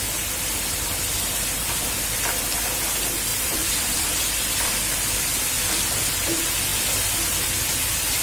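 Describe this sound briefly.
Onions, capsicum and ginger-garlic paste sizzling in oil in a frying pan: a steady hiss that grows gradually louder.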